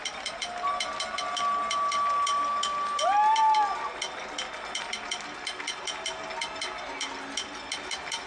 Burnaby Street, Vancouver, BC, Canada - West End Gratitude Soundscape recorded by SoundSeeds
This is the neighbours from the West End showing gratitude at 7 p.m. for the health workers and people in the front lines around the world. Recorded from the 6th floor of my balcony.
Metro Vancouver Regional District, British Columbia, Canada, 30 March 2020